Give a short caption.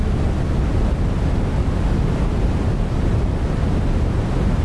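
Steady, loud rushing noise, strongest in the low end, with no change or break throughout.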